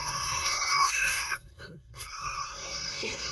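A small child crying in two long, high, drawn-out wails. The first breaks off a little under one and a half seconds in, and the second starts about a second later.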